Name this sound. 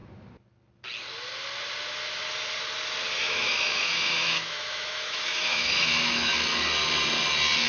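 angle grinder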